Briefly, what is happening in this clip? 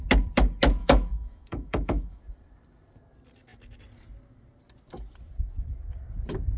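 Hammer striking nails into the wooden slats of a small chicken-coop roof.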